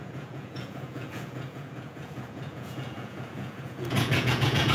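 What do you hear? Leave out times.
A motor engine running steadily in the background.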